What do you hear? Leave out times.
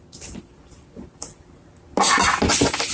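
Vinyl wrap film rustling and scraping as it is handled and rubbed down by hand over a plastic car interior trim piece.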